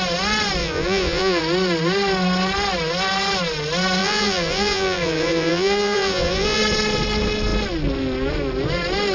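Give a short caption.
Electric motor and air propeller of a scratch-built RC airboat on a 4S setup, heard from a camera on the boat itself: a steady buzzing whine whose pitch keeps rising and falling as the throttle is worked.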